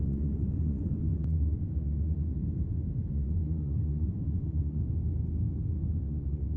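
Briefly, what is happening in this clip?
Jet airliner engines and airflow heard from inside the cabin during takeoff and climb: a loud, steady low rumble.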